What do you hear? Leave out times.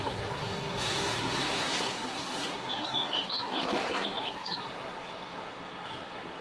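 Mercedes-Benz GLC 300d's four-cylinder diesel running at low speed as the SUV crawls along a dirt track.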